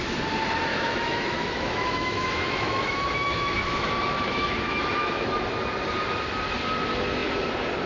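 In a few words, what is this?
jet engine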